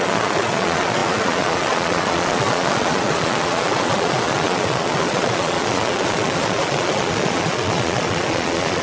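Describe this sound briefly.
Shallow rocky stream rushing over stones in small rapids: a steady, even rush of water.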